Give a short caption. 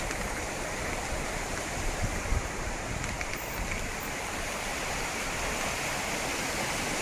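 A rain-swollen ravine in flood: muddy floodwater rushing and churning down the channel in a steady, continuous torrent.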